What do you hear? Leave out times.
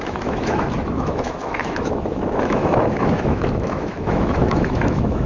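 Wind buffeting the microphone and tyres rumbling over a dirt trail as a Giant Trance full-suspension mountain bike rolls off.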